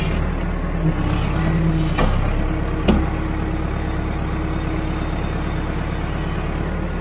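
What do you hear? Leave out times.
Backhoe's diesel engine running steadily under digging load, heard from the operator's seat, with the hydraulics working the boom and bucket. Several short clanks and knocks from the bucket and boom.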